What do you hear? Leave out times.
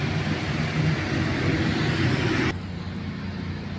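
Road traffic passing close by: a vehicle's running noise builds up.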